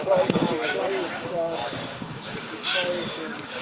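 Indistinct voices calling and shouting across the field, no words clear, with a single short click about half a second in.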